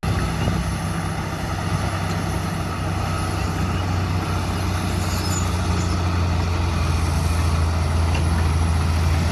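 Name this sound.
bulldozer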